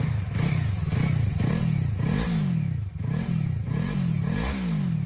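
Yamaha R3's 321 cc parallel-twin engine revved through a Dominator R aftermarket slip-on exhaust: about eight quick throttle blips in a row, each rising and falling in pitch, settling back to idle at the end.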